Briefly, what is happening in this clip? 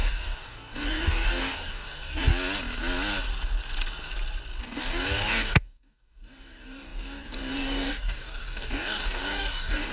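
Dirt bike engine revving up and down again and again as the throttle is opened and closed, the pitch climbing each time.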